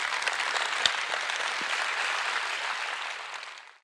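Audience applauding at the end of a lecture, a steady, dense clapping that tapers off near the end.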